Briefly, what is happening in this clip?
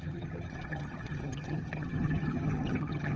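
Scuba diver breathing through a regulator underwater.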